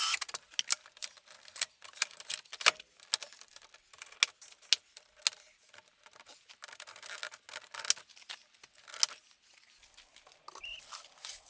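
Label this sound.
grain pouring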